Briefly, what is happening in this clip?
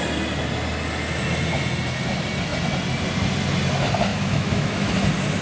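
KiYa E193 'East i-D' diesel inspection train running past and away, its diesel engines humming under the rumble and clatter of its wheels on the rails.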